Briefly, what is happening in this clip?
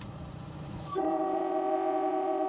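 Railway air horn fed by a portable air compressor, blowing the grade-crossing pattern: two long blasts, one short, one long. Each blast is a steady chord of several notes.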